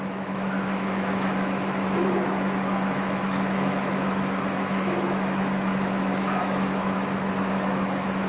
tondatei.de: hamburger hafen rickmer rickmers - maschinenraumatmo
schiff, maschinenraum, motor, tropfen
March 2010